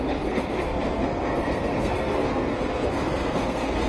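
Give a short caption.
Freight train's container wagons rolling past close by: a steady loud rumble and clatter of steel wheels on the rails.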